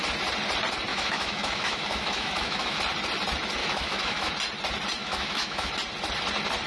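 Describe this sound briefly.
Band sawmill running steadily without cutting: a fast low throb from the drive under a steady high whine.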